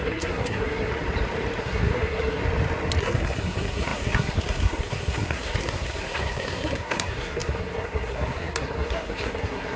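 Rolling noise of a slow ride along an asphalt road: a fluctuating low rumble with a steady hum above it and scattered light clicks and rattles.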